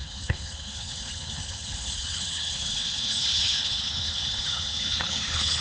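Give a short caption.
Model gas turbine of a Carf Ultra Flash Evo RC jet running as the jet taxis on grass: a high, thin whine over a rushing exhaust, growing louder as the jet comes closer.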